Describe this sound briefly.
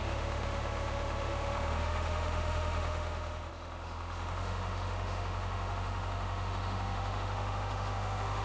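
Tractor engine idling steadily with a low, even running note.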